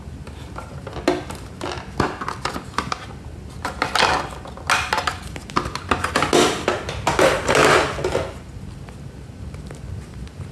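Hard plastic pencil case being opened and handled, with a marker taken out of it: a run of clicks, knocks and rattles of plastic from about a second in until about eight seconds in.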